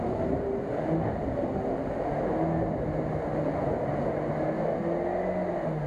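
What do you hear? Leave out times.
Lada Niva engine revving up and down under load as the 4x4 pushes through icy flood water.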